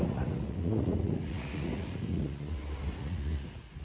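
Wind noise on the microphone and road noise from a moving electric bike, an irregular low rumble with a brief brighter hiss around two seconds in, easing off near the end.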